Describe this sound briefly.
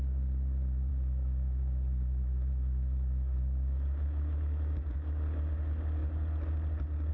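Onboard sound of a racing hydroplane's engine running hard at racing speed, with rushing spray and wind over the hull.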